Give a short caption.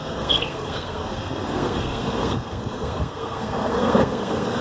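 Honeybees buzzing steadily at a busy hive entrance, many flying in and out.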